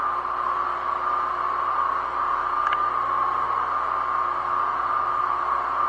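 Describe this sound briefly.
High-pressure drain jetter running steadily while hot water is jetted into the blocked toilet drain pipe: a constant hiss with a steady whine.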